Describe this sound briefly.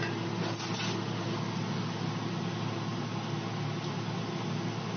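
A steady low mechanical hum that does not change, with a few faint clicks and taps scattered through it.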